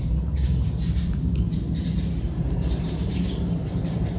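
Two cats eating rice from a plastic plate, making short chewing and lapping sounds a few times a second over a low steady rumble.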